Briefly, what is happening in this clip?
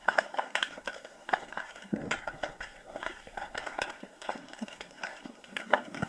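Dense, continuous underwater crackling of many small sharp clicks, typical of snapping shrimp heard through an underwater camera.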